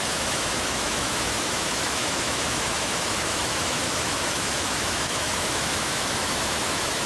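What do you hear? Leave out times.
Many vertical jets of a large plaza fountain spraying up and splashing back into its basin: a steady, unbroken rush of water.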